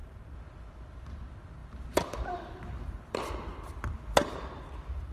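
Tennis ball struck back and forth with rackets in a rally: sharp hits starting about one and a half seconds in, roughly a second apart, the loudest a little past the middle, each with a short echo of the indoor hall.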